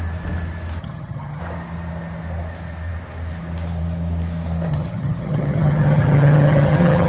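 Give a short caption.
A motor vehicle passing close on the road.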